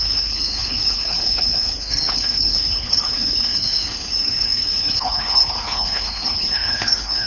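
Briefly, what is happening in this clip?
Insects, crickets or cicadas, keep up a steady high-pitched trill. Over it, birds call again and again.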